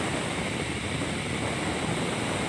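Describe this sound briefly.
Sawmill band saw running with a loud, steady, unbroken noise.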